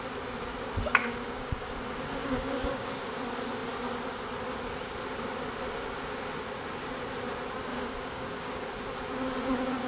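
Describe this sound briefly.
Honey bees of a newly caught swarm buzzing at a hive entrance: a steady, many-winged hum.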